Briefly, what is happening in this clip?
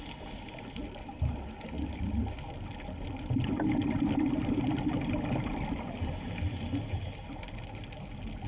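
Scuba diver breathing through a regulator, heard underwater.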